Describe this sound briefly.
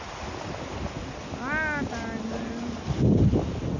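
Ocean surf washing and breaking against rocky shore ledges, with wind buffeting the microphone.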